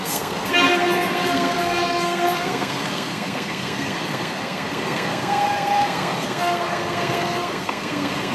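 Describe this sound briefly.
Indian Railways express passenger train passing close at speed behind an electric locomotive.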